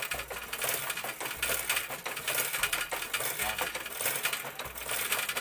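Common-rail diesel injector from an Isuzu 4HL1 clicking rapidly as the simulator pulses its solenoid and it sprays diesel. The steady clicking shows the replacement nozzle tip is opening properly. A low hum swells and fades about once a second.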